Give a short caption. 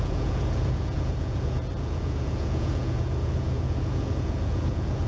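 Diesel freight train.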